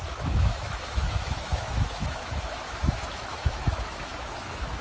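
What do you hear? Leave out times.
Shallow stream babbling over stones and sand, with gusts of wind buffeting the microphone.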